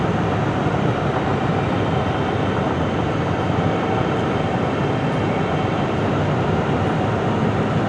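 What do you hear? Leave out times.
Steady road noise inside a moving car's cabin: tyres and engine running at highway speed on a snowy road.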